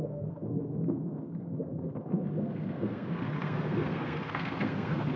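Boiling water poured in a steady stream from a kettle onto chopped onion in a metal sieve, scalding the onion. The splashing gets hissier about halfway through.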